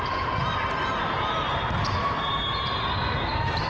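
Busy gym din during volleyball play: balls being hit and bouncing on the hard court floor, with short sneaker squeaks and a murmur of voices.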